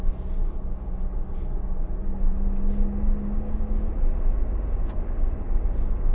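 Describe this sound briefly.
Cabin sound of a 2022 Force Gurkha's diesel engine running steadily while it drives over a rough dirt track, under a heavy low rumble from the tyres and body on the bumpy surface, with a few faint brief rattles.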